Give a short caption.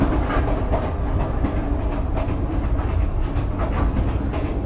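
Vietnam Railways SE19 passenger train running, heard from aboard a carriage: a steady low rumble of the wheels on the rails, with scattered clacks from the track.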